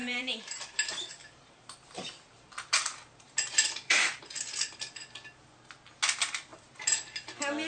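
Ice cubes and a drinking glass clinking among other kitchenware, in a string of separate sharp clinks as a drink is made.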